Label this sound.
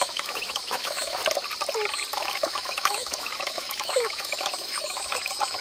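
water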